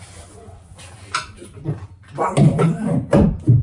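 Handling clicks and knocks as a manometer and its rubber tube are set against the gas meter on a wall: one sharp click about a second in, then a cluster of loud knocks and thuds near the end.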